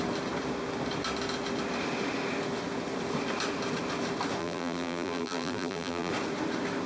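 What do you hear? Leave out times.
A steady low mechanical hum, with scattered small clicks and rustles as a hand and baby rats move about in wood-shaving bedding and against a plastic hideout.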